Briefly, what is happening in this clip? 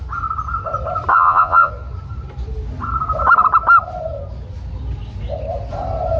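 Zebra dove (perkutut) singing.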